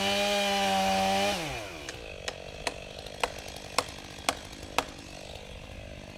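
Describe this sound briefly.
Chainsaw held at full throttle while cutting into the trunk of a large old cedar, its revs dipping and climbing back several times as it works the cut.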